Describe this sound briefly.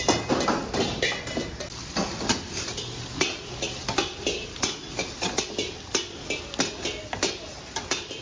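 Metal tongs and ladle clanking and scraping against steel karahi woks as mutton karahi is stirred and tossed over gas burners, with the meat sizzling.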